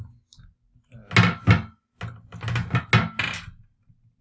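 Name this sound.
tool handling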